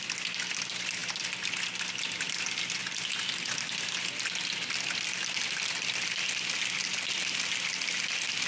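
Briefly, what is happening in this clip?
A large choir snapping their fingers to imitate rain.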